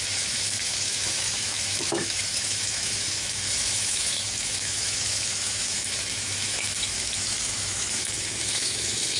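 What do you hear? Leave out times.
Pork slices sizzling on an electric grill plate: a steady frying hiss with small crackles.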